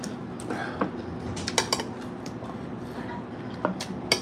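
Metal spoon clicking and scraping against a plate: a few light clinks scattered through, with quiet room tone between.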